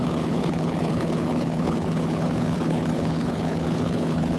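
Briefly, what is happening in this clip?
Cessna 152's four-cylinder Lycoming engine and propeller droning steadily in cruise, heard from inside the cabin.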